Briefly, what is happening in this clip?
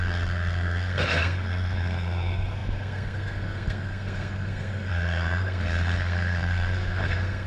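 Link-Belt tracked excavator's diesel engine running with a steady drone while it pulls down a wooden house, with a few sharp cracks and crashes of breaking timber and debris.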